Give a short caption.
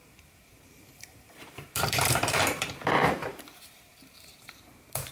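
Metal knives being handled in a pile.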